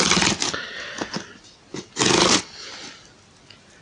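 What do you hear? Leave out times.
Cardboard mailer box being torn open along its perforated tear strip.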